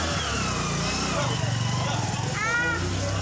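An engine running steadily close by, a low rumble, with people's voices over it and a short call about two and a half seconds in.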